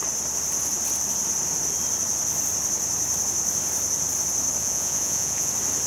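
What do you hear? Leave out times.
Steady, high-pitched drone of a chorus of insects such as crickets or cicadas.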